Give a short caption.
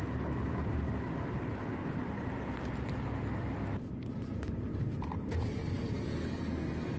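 Car driving along a road, a steady low rumble of engine and tyre noise heard from inside the cabin.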